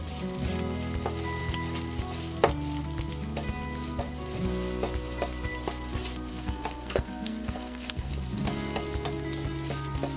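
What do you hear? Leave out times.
Fried rice with egg and ham sizzling in hot oil in a frying pan while a spatula stirs and tosses it, with frequent sharp clicks of the spatula scraping and tapping the pan.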